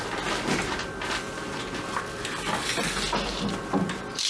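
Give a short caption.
Small jars, lids and packets being handled on a table, with light clinks and taps.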